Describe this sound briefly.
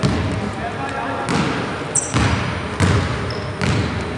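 Basketball being dribbled on a hardwood gym floor, about seven irregularly spaced bounces, with a few short high squeaks of sneakers on the court.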